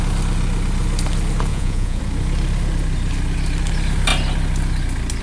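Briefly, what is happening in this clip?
Pickup truck engine running at low revs, a steady low hum, as it slowly reverses a boat trailer.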